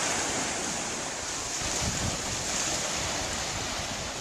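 Surf washing onto a sandy beach, a steady rushing noise, with wind buffeting the microphone in an uneven low rumble.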